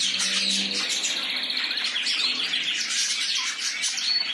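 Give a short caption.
A caged group of cockatiels and budgerigars chirping and squawking in a dense, overlapping chatter.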